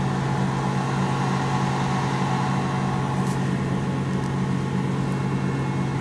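Steady low mechanical hum of machinery running, even and unchanging.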